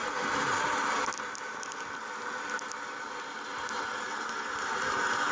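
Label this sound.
applause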